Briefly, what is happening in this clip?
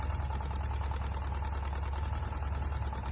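Homemade tracked excavator running steadily as its arm and bucket dig soil: a constant low drone with a steady higher whine.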